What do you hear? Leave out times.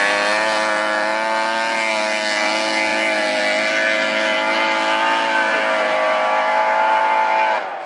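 Three-cylinder two-stroke engine of a 1970s Ski-Doo Blizzard snowmobile running hard as the sled pulls away.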